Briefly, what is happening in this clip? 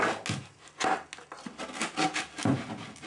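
Glass-cloth and epoxy moulding being wiggled and pulled free of its mould.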